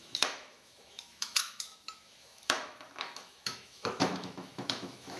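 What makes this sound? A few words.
metal parts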